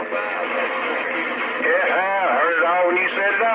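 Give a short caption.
Distant stations' voices coming in over a Stryker CB radio's speaker on long-distance skip, thin and narrow-sounding, with a steady low hum under them for stretches.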